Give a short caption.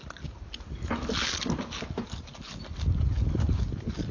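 Golden snub-nosed monkeys biting and chewing food, with scattered crunches and sharp clicks.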